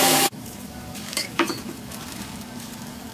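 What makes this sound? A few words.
hose spray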